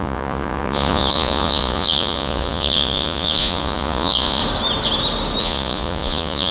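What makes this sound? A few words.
bird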